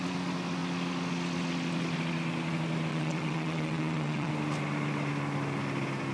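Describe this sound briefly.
Rotax 503 two-stroke engine of a Thruster TST microlight running steadily as the aircraft moves across the grass field.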